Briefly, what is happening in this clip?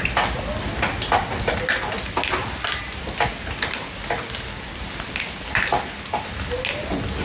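Rain falling on a porch.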